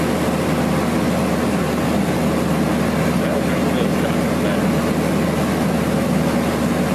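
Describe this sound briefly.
Light propeller airplane's engine and propeller droning steadily, heard inside the cabin in flight.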